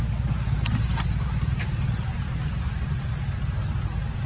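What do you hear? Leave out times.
Outdoor forest ambience.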